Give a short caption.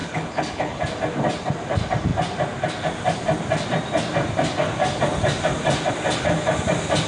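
GWR 1600-class pannier tank steam locomotive running slowly toward the listener.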